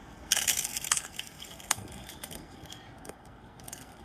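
Broken glass and debris crunching and clinking: a dense burst of sharp crackles about half a second in, a single sharp snap near two seconds, then fainter scattered clinks.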